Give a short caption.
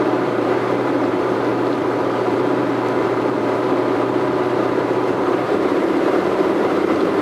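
Car driving at highway speed, heard from inside: a steady drone of tyres and engine.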